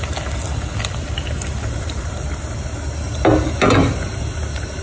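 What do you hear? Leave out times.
Sugar syrup boiling in a pan on a gas stove, a steady bubbling with scattered small pops.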